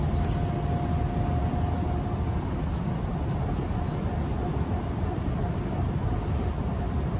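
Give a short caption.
Interior sound of a Scania L94UB bus on the move: a steady low rumble from the rear-mounted diesel engine and road, with a whine from the ZF automatic gearbox slowly rising in pitch.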